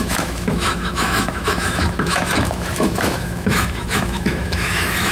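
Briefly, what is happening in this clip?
Drawknife shaving a green red oak peg held in a spoon mule: a run of quick, short scraping cuts as curls of wood come off.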